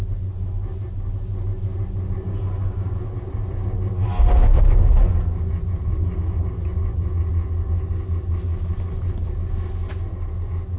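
Steady low rumble inside a moving Agamatic gondola cabin as it rides the cable. About four seconds in, a louder rumbling clatter lasting about a second as the cabin's grip runs over the rollers of a support tower.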